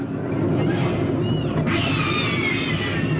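Ride train running along its track with a steady low rumble; about one and a half seconds in, a high cry rises over it and falls slowly in pitch for over a second.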